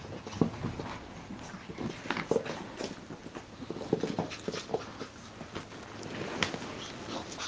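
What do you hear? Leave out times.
Shih Tzu puppies, about six weeks old, playing with their mother: small dog noises among scattered light clicks and rustles.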